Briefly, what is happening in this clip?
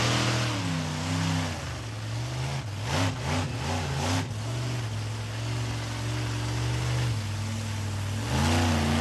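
Monster truck engine revving hard, its pitch climbing and dropping repeatedly as the throttle is worked.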